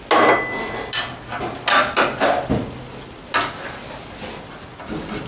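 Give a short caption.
Flat cut steel bracket plates and spanners being handled and fitted on a workbench: metal clinks, scrapes and knocks.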